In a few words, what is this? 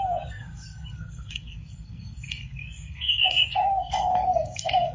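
bird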